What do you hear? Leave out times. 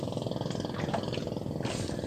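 A motor's steady low drone, a hum of several tones over a rumble, broken now and then by short clicks and knocks.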